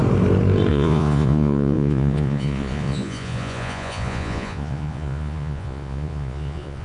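A large motor vehicle's engine passing close on the road, loud over the first three seconds with its note falling slightly as it goes by, then fading into steady road traffic.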